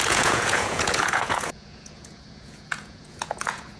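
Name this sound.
food handling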